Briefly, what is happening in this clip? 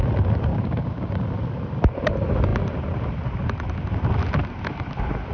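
Hurricane-force wind and driving rain.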